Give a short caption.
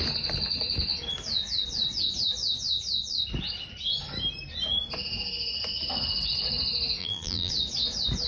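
Canary singing.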